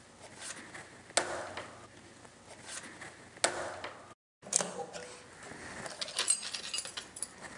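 A few sharp knocks about two seconds apart, then, after a brief break, a busy run of light metallic clinking and jingling as small wire spring clamps are handled and snapped onto a moulding miter.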